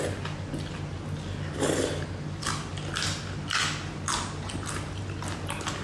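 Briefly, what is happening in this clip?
Close-miked eating sounds from two people eating spicy noodles with chopsticks.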